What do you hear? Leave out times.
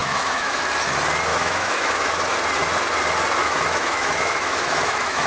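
A 1975 LuAZ off-roader's air-cooled V4 engine idling steadily with its cooling fan running, heard up close in the engine bay.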